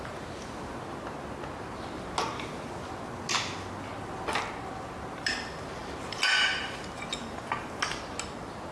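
Sharp metallic clinks and knocks, about nine spread over several seconds, the loudest a little past the middle: the camshaft carrier with its camshaft being worked loose and lifted off the cylinder head of a Daewoo Nexia 1.5 engine.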